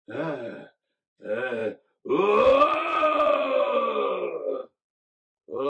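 A man's voice making Frankenstein-monster grunts and groans: two short grunts, then one long, loud groan that rises and falls in pitch.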